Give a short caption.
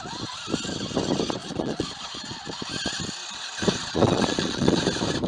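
Electric motor and gear drive of a 1/10-scale RC rock crawler whining and changing pitch as it climbs, with its tyres crunching and scrabbling over loose rock and gravel.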